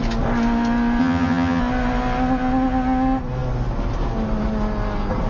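Honda Civic EG rally car's B16 1.6-litre four-cylinder engine heard from inside the cabin, pulling hard at high revs. The revs drop about three seconds in, then climb again, with a brief clatter at the start.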